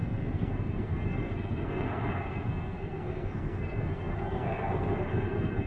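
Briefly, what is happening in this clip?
Alouette III helicopter in flight.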